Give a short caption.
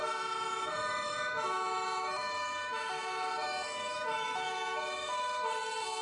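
Several German two-tone compressed-air sirens (Martinshorn) on fire engines and an ambulance sounding at once and out of step with one another, so their high-low alternations overlap.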